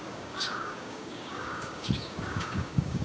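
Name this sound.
crow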